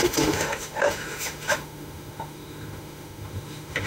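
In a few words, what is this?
handling noise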